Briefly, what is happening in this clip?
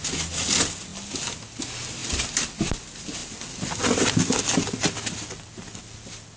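A small dog in a coat moving about and walking off across carpet: soft pattering and rustling.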